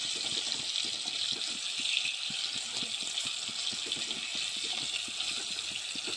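Chicken pieces sizzling steadily as they fry in hot oil in a kadai, with a slotted spatula scraping the pan as they are stirred and turned.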